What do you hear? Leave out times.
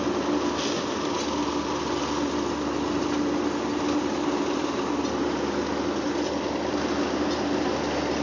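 Plasser track-tamping machine running loudly and steadily, with a constant engine and hydraulic hum as its tamping unit works the ballast under the sleepers.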